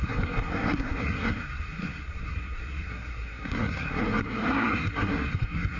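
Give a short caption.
A motor vehicle running continuously, loud and uneven, with rattling throughout.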